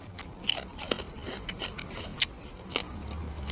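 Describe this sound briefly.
Close-miked eating sounds: chewing and biting grilled catfish and papaya salad, with many small wet mouth clicks and smacks.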